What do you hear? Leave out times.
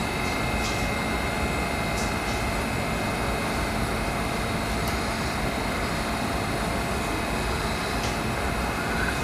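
Steady hum inside a stationary SMRT Thomson-East Coast Line CT251 metro train standing at a platform with its doors open, with a couple of faint constant whining tones.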